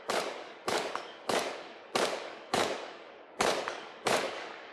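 Eight semi-automatic rifle shots from a 16-inch mid-length AR-15 fitted with a heavy H2 buffer, at a steady pace of about two a second, slowing slightly toward the end. Each crack is followed by a long ringing echo that fades before the next.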